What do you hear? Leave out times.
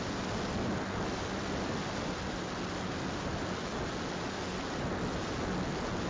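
Wind rushing over the microphone of a camera mounted on a radio-controlled plane in flight, mixed with the propeller's steady drone.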